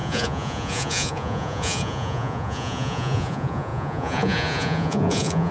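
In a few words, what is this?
hand tools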